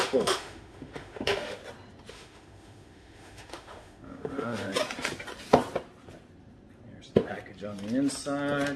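Cardboard packaging being handled and pulled from a box, with several sharp knocks as the items are set down. Brief wordless vocal sounds come in twice, about halfway through and near the end.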